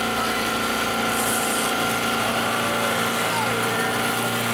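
Fishing boat's engine running steadily, throttled up while trolling so that a hooked salmon does not tangle in the downrigger cables.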